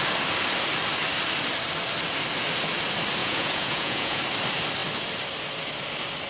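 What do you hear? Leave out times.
Long train of open coal wagons rolling past, a steady rush of wheels on rail.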